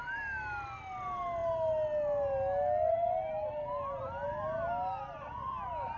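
Several fire-brigade sirens wailing at once, slow rising-and-falling sweeps overlapping one another. About four seconds in, a faster, quick-repeating yelp joins them. Under them runs the low rumble of the passing motorcycles' engines.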